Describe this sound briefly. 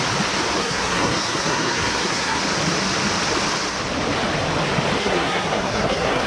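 River water rushing over rocks in shallow rapids, a steady rush of white water.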